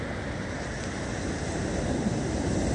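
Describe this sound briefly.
Rough storm surf breaking on the shore.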